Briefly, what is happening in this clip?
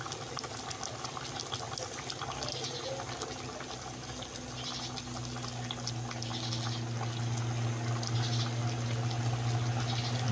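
Thick pork-rib curry simmering in an aluminium pot, bubbles popping in small irregular ticks over a steady low hum.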